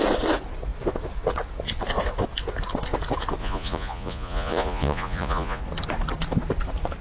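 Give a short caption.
Close-miked chewing and biting of soft jelly candy: irregular wet mouth clicks, smacks and squishes that carry on throughout.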